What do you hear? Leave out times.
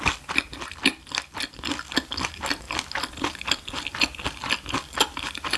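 Close-miked crunching and chewing of a crispy fried Monte Cristo sandwich, a dense run of crisp crackly crunches throughout.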